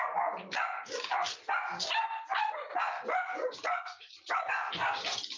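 Several Cavalier King Charles spaniels barking, with barks coming rapidly and overlapping from the moment it starts suddenly.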